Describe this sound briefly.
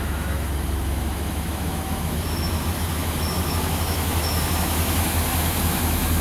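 Pacer diesel railbus running with a steady low engine drone as it pulls away from the platform.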